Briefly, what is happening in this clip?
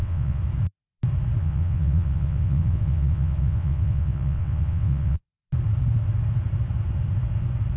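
Steady low rumble of a large cruise ship's engines, heard from the shore.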